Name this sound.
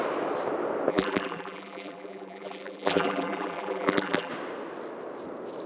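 firework cake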